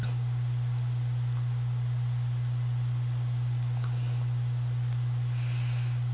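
A steady low hum, one unchanging tone, with no speech; a couple of faint ticks can be heard, one just after the start and one about three and a half seconds in.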